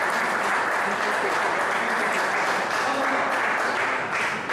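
Spectators applauding after a point in a table tennis match: steady clapping that dies away near the end.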